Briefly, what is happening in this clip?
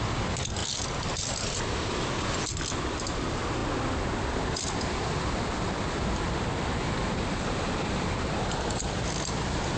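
Via ferrata climbing gear clinking and jingling now and then.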